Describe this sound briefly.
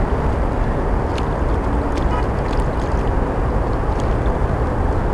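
Steady wind rumbling on the camera's microphone, with a few faint clicks.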